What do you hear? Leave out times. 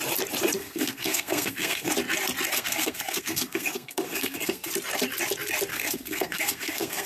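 Wooden pestle (tapoli) grinding onions against a grooved earthenware grinding bowl (asanka): a rapid, steady scraping and knocking of wood on clay.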